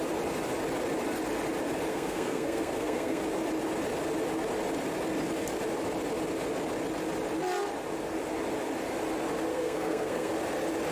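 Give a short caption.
KRL electric commuter train running at speed, heard from the driver's cab: a steady two-tone hum over a continuous rushing noise.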